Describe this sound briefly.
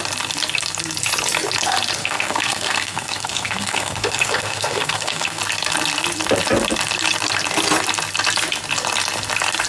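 Samosas being refried in a pot of hot oil: a steady sizzle with many fine crackles.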